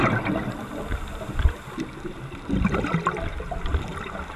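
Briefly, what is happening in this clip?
Scuba diver breathing through a regulator underwater.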